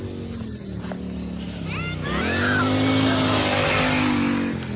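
ATV engine running at a low steady speed, then revving up about two seconds in, holding the higher revs for about two seconds and dropping back near the end as the quad gets going.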